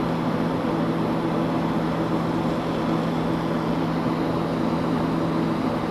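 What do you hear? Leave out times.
TIG welding cast iron with a nickel filler rod on DC.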